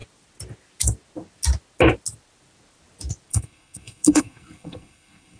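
Computer keyboard keys clicking faintly as a word is typed, in irregular runs of taps with a short pause near the middle.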